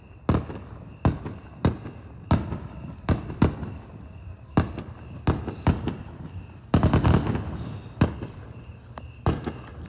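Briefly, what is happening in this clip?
Aerial fireworks shells bursting in a long series of sharp bangs, irregularly spaced.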